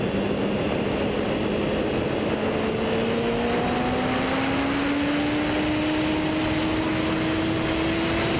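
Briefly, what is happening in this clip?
Sport motorcycle engine on a track lap, heard from the rider's chest with heavy wind rush over the microphone.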